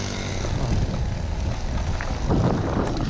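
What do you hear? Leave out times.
Wind buffeting a helmet-mounted camera's microphone while a downhill mountain bike rolls over a dirt and gravel track, with bursts of tyre and gravel noise.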